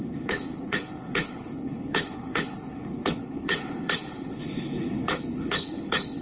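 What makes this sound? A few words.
hammer on anvil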